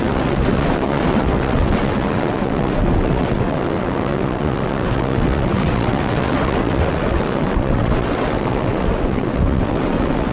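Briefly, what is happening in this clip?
Whitewater rapids rushing loudly around a kayak, with splashes as waves break over the bow.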